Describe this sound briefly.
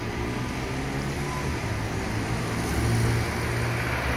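Street traffic: car engines and tyres going past steadily.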